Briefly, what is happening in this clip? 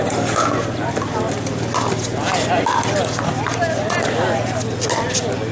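Pickleball rally: paddles striking a plastic pickleball again and again, short sharp pops at an irregular pace, over the chatter of people around the courts and a steady low hum.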